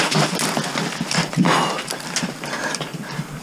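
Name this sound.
ice axe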